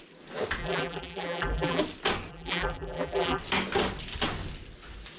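Irregular knocks, clicks and creaks of a Daikin mini-split indoor unit's plastic casing as it is pushed and handled against its wall mount.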